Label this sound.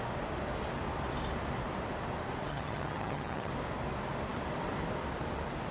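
songbird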